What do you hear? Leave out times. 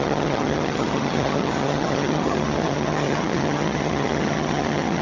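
Little River rushing over rocks in shallow rapids: a steady, even rush of white water.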